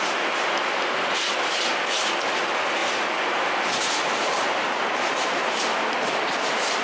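A child doing aikido backward rolls on tatami mats: scattered soft rustles of the cotton training uniform and a light thud on the mat about three and a half seconds in, over a steady background hiss.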